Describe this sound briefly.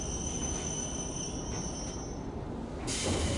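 Izuhakone Railway 5000-series electric train squealing with a steady high ring as it brakes to a stop.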